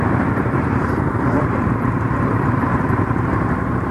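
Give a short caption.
Several motorcycle engines running together in slow, close-packed traffic, a steady mixed rumble.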